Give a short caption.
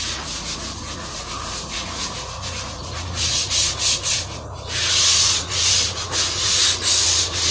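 Hand sanding a long rounded wooden piece with sandpaper.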